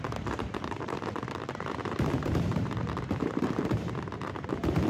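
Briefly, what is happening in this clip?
Aerial fireworks bursting in rapid succession: dense crackling.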